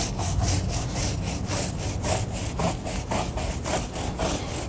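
Stiff-bristle tire brush scrubbing back and forth on the rubber sidewall of a muddy, cleaner-wet off-road tire: an even, rasping rhythm of about four strokes a second.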